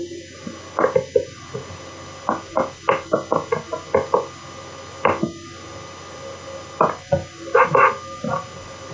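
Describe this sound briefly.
Irregular light clicks and taps, several in quick clusters with short pauses between, over a faint steady room hum.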